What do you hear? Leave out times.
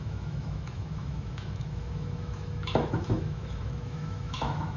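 A few light clicks and taps of small hand tools (needle-nose pliers, a small screwdriver) against the plastic parts of a disassembled Baofeng UV-5R handheld radio while drilling debris is picked out, over a low steady hum.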